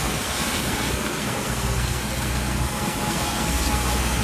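Wind buffeting the microphone over the rush and splash of waves along the hull of a sailboat under way in choppy water, the low rumble of the wind gusting stronger about one and a half seconds in.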